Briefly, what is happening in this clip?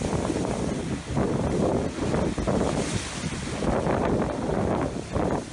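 Surf breaking and washing against the rocks of a jetty, with wind buffeting the phone's microphone.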